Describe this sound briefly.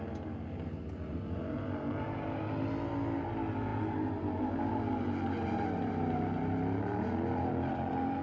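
Motorcycle engine held at high revs for a burnout, the revs rising and falling over and over while the spinning rear tire hisses and squeals on the asphalt.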